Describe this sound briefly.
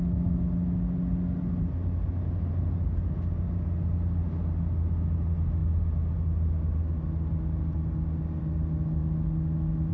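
2016 Mazda MX-5's four-cylinder engine with an aftermarket exhaust, heard in the cabin while the throttle is repeatedly applied and lifted around 2,000–3,000 rpm.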